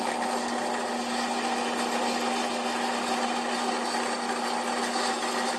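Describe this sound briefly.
Central Machinery 12-speed drill press running steadily with its motor hum, an end mill bit spinning against soft aluminum and wobbling as soon as it touches the work, a fault the owner cannot explain.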